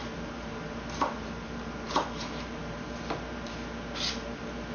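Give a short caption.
Kitchen knife chopping green pepper on a plastic cutting board.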